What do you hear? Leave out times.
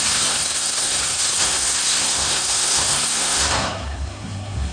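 MIG welding arc on steel, hissing and crackling steadily.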